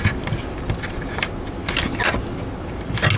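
Small clicks and scrapes of a metal pick against the plastic latches of a Dyson V8 battery pack's cell holder, pushing the clips down to free the lid. The clicks come scattered, with a louder scraping cluster a little over one and a half seconds in.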